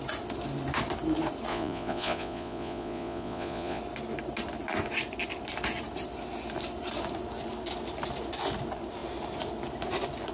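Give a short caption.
Scattered light taps and rustles as kittens move about on a blanket and plastic mesh.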